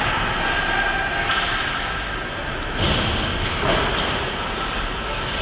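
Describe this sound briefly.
Ice hockey play echoing around an arena: skate blades hissing and scraping on the ice, broken by several sharp knocks of sticks and puck.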